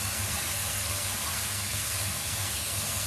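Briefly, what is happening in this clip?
Doff superheated steam cleaner's lance jetting steam and scalding water onto patio paving slabs, making a steady, loud hiss. A steady low engine hum runs underneath.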